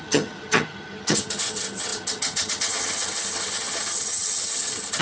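MIG welder tack-welding thin steel chair-frame tube. A few short arc strikes come about half a second apart, then a sputtering start, then a steady crackling, hissing arc for about two and a half seconds that cuts off just before the end.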